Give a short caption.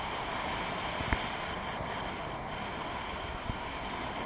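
Steady rush of wind over a GoPro microphone in flight under a tandem paraglider, with a few faint clicks.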